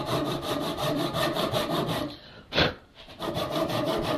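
Ryoba Japanese pull saw cross-cutting a pine 2x4, its teeth rasping through the wood in quick repeated strokes. The sawing pauses briefly about two and a half seconds in, where a short loud breath is heard, then resumes until just before the end.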